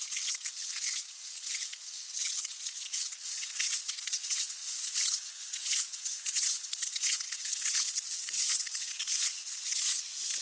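Rain falling in a steady hiss, with footsteps on wet ground crackling at a walking pace, about every half second to two-thirds of a second.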